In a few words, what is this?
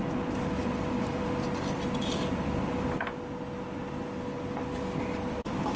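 machine hum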